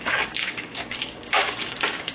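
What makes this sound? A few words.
plastic packaging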